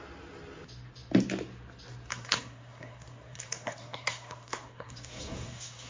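Plastic food tub being handled and its lid snapped open: a thump about a second in, then a run of sharp clicks and small knocks, with a metal spoon scraping inside the tub near the end.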